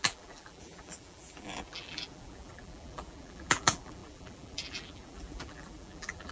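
Cat eating from a dish: faint crunching clicks as it chews, with two sharper pairs of clicks, one near the start and one a little past halfway.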